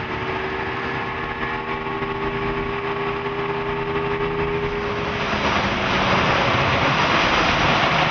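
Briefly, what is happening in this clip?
Yamaha 200 hp outboard running steadily at idle.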